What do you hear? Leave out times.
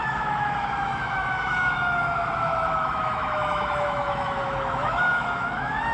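Fire truck siren wailing.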